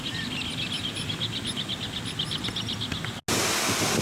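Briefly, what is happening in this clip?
Birds chirping and calling in rapid repeated short notes over a thin steady high buzz.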